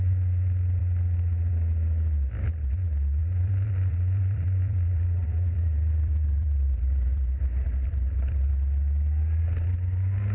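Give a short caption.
Motorcycle riding along at steady speed, its engine and road noise making a loud, steady low drone.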